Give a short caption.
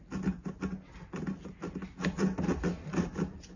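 Wooden spoon pressing and scraping a cooked soybean-and-oil mash against a stainless-steel mesh strainer to squeeze the oil through.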